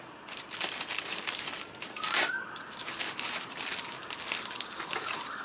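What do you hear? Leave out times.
Thin plastic bag crinkling and rustling in bursts as it is handled and pulled off. Underneath, a fainter siren wails.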